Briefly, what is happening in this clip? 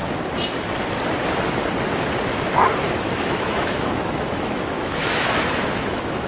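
Steady wind and water noise at the shoreline.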